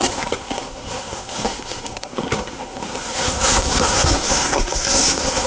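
Scattered clicks and knocks of handling, with a sharp knock just after the start and several more about three and a half to four and a half seconds in.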